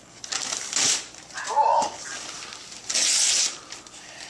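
Gift wrapping paper rustling and tearing in short bursts as a present is unwrapped, the loudest burst a little after three seconds in. A brief child's vocal sound comes just before the two-second mark.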